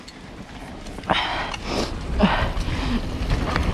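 Mountain bike riding down a dirt trail: low rumbling wind and tyre noise on the camera microphone that grows louder after about a second, with three short hissing bursts about a second apart.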